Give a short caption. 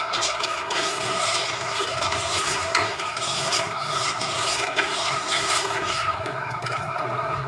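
Long-handled spoon stirring sugar into water in a stainless steel pot to dissolve it for sugar syrup, scraping and clinking against the pot's bottom and sides in irregular strokes. A steady whine of several tones runs underneath.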